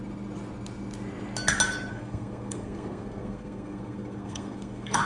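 Two short bursts of light clinking on glass, about a second in and again near the end, the first with a brief ring: a paintbrush tapping against glass while painting with acrylics.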